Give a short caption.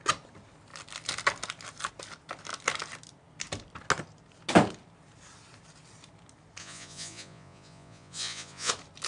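A Panini Spectra basketball card box and its card packs being torn open by hand: bursts of ripping and crinkling of cardboard and pack wrappers.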